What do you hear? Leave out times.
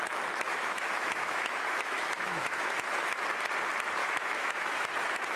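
Concert audience applauding.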